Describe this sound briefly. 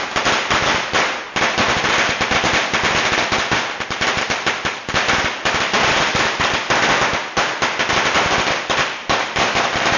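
A 100,000-shot belt of Chinese firecrackers going off in a loud, unbroken rapid crackle of bangs.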